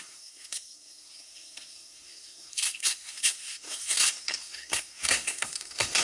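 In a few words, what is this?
knocks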